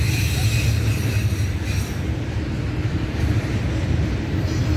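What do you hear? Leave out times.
BNSF double-stack intermodal freight train rolling past, its well cars' wheels making a steady low rumble on the rails.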